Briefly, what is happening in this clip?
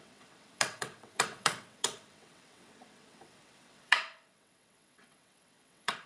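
Toggle switches on a FlySky FS-T6 radio transmitter being flicked between positions: about ten sharp clicks.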